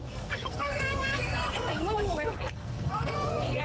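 Several people's voices talking in the background over a steady low rumble.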